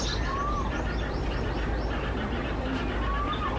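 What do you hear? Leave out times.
House sparrows chirping: a few short high chirps and a faint run of quick repeated high notes, plus a few brief rising calls, over a steady background hiss.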